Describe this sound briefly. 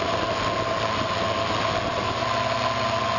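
Multirotor drone's electric motors and propellers running steadily in flight, heard from the craft's onboard camera: a loud, even whine with two steady tones over a rushing hiss.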